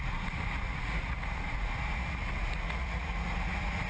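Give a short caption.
Heavy wind and road noise buffeting a camera on the front bumper of a Subaru WRX STi at track speed. Underneath, the car's turbocharged flat-four engine rises faintly in pitch through the gears.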